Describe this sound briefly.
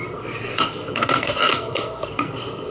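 Metal spoon knocking and scraping against the plastic bowl of a food processor while working thick almond butter: scattered sharp clicks.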